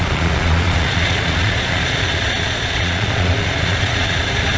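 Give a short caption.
Motorcycle cruising at highway speed: a steady rush of wind over the onboard microphone, with the engine's even drone underneath.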